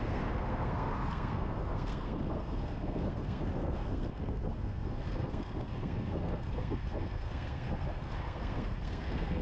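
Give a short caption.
Wind buffeting the microphone: a steady low rumble throughout.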